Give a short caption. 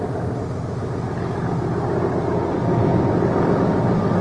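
Class 37 diesel locomotive's English Electric V12 engine running as it approaches and passes, growing louder.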